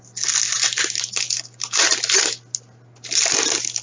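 Foil hockey-card pack wrapper being torn open and crinkled by hand, in three bursts of crackling.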